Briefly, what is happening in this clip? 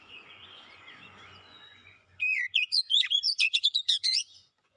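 Oriental magpie-robin singing loudly in rich, varied phrases of fast whistled notes.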